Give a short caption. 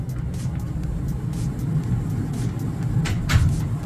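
Carrier gas furnace running: a steady low rumble from the cabinet.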